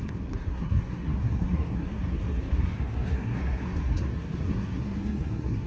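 Thunder rumbling, beginning abruptly and rolling on for several seconds, over steady rain with scattered raindrop ticks.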